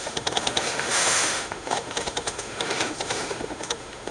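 Plastic clicks and rattles of a blue fibre-optic jumper connector being pulled from and refitted to an inspection scope's connector holder, with a short hiss about a second in and one sharp click near the end.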